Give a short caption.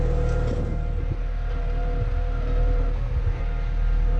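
Farm tractor engine running steadily close to the microphone while it tows a mole plough through a grass field.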